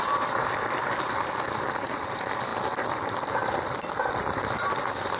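Perforated metal ladle scraping and clicking against a metal pan as chunks of potato and brinjal gravy are stirred, over a steady sizzle from the cooking gravy.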